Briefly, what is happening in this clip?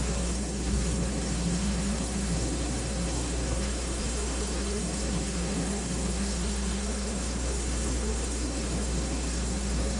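Steady electrical mains hum with a constant tape hiss and no other sound.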